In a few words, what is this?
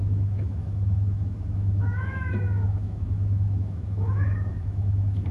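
cat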